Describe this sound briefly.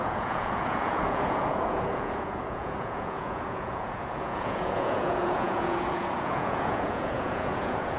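Dual-carriageway traffic of lorries and cars passing by: a continuous rush of tyre and engine noise that swells and fades as each vehicle goes past.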